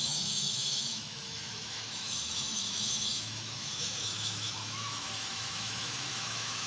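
A steady hiss with a low hum beneath it.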